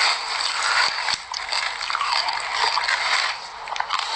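Close-miked crunchy chewing of a mouthful of sesame seeds with passion fruit yogurt, a dense crackle with a few sharp clicks. Near the end a spoon digs into the tub of loose seeds.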